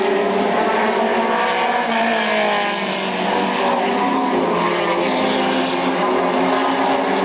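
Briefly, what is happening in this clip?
Several Pro Stock race car engines running hard at racing speed. Their overlapping engine notes rise and fall in pitch as the cars accelerate and ease off.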